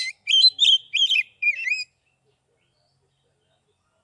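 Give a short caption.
Oriental magpie-robin (kacer) singing loudly.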